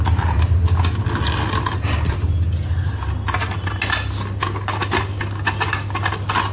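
Light clicks and taps of hard plastic as the green plastic tower and perforated bowl top of a marble-drop game are handled and pressed together. The clicks come more often in the second half, over a steady low hum.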